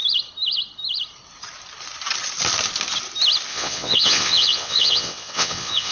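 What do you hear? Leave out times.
A wild songbird chirping over and over in short, quick, high phrases.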